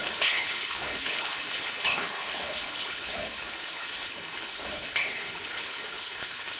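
Sliced onions sizzling as they fry in hot oil and ghee in a non-stick pot, stirred with a wooden spoon that knocks sharply against the pot three times.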